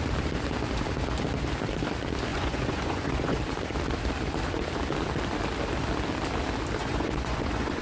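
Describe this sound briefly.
Steady rain falling on dense tropical foliage and wet paving, with frequent sharp taps of single drops landing close by.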